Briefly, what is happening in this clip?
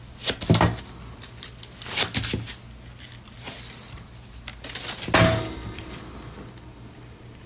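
Metal jump rings and a chainmail weave clinking and jingling as they are handled, with pliers clicking on the rings. The sound comes in scattered bursts with quiet stretches between them.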